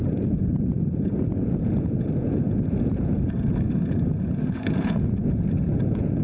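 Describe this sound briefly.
Steady wind buffeting the microphone, together with tyre and road rumble from a folding bike riding on a concrete road.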